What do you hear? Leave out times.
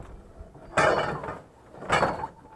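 Chain-link fencing and its metal pipe rails clanking and rattling against other scrap metal as they are loaded onto a trailer.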